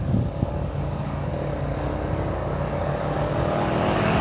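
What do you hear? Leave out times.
A vehicle passing by.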